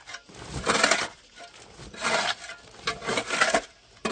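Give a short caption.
A small wooden-handled spade chopping into hard clay soil, with repeated sharp strikes of the blade.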